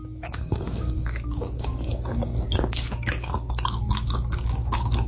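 Close-miked chewing of raw sashimi: wet, sticky mouth clicks and smacks, coming quickly and irregularly from about half a second in.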